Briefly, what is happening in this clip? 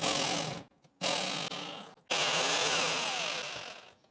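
Forever FT70JS electric jigsaw running and cutting through a wooden board.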